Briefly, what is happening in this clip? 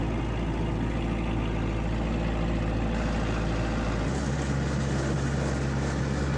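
Kioti compact tractor's diesel engine running steadily.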